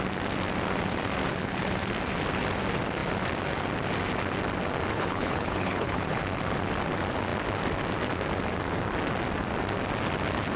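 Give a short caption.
DJI Phantom 2 quadcopter's four electric motors and propellers running steadily in flight, heard from on board: a loud, even whirring hum with wind rushing over the microphone.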